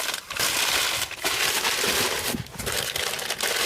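Crumpled packing paper crinkling and rustling in irregular bursts as hands dig through it in a cardboard box to unwrap a wrapped-up train car, with brief pauses between handfuls.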